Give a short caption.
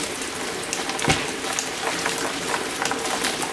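A few sharp knocks and rustling among bamboo stems and leaves over a steady watery hiss.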